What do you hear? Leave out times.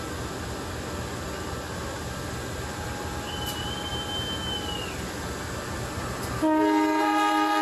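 Train running on a mountain climb, hauled by a CC203 diesel-electric locomotive, with a steady low rumble.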